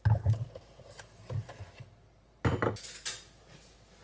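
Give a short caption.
Kitchen items being handled on a stone countertop: bottles and a carton set down with knocks, and a metal spoon clinking, in a series of separate knocks and clinks.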